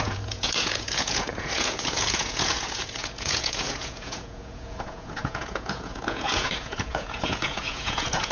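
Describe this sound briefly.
Plastic wrapping and a cardboard trading-card box being handled and torn open, crinkling and tearing in irregular bursts.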